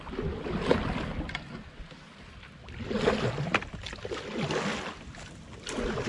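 Canoe paddle strokes in calm river water: the blade dips and pulls with splashing and dripping, about five strokes a second or two apart, switched from one side of the canoe to the other.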